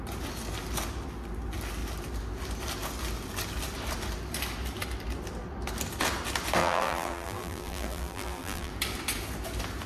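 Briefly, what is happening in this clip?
Unpacking handling sounds: scattered clicks and snaps as plastic cable ties are cut with a utility knife, and rustling as foam packing blocks and bubble wrap are pulled off an electric scooter.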